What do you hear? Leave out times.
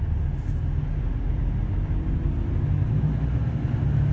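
Mercedes-Benz Actros truck's diesel engine running while driving, heard from inside the cab; the engine note rises and falls a little.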